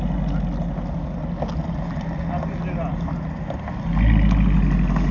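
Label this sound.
car engine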